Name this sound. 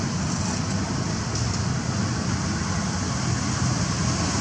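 ambient noise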